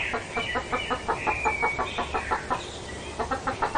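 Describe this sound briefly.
Backyard birds chirping and calling, with a few stretches of rapid, rattling calls.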